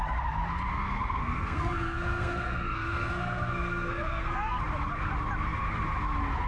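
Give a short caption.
Car drifting: tyres squealing steadily over the engine running hard.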